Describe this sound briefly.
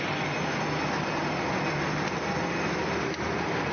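Popcorn production line machinery running: a steady, loud mechanical din of motors and conveyors, with a few sharp clicks and sudden shifts in level along the way.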